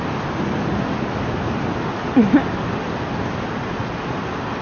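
Heavy rain falling steadily on a porch roof and the yard around it, an even, unbroken rush of noise. A brief vocal sound cuts in about two and a half seconds in.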